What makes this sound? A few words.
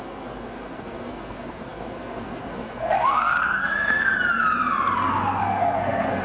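fire engine siren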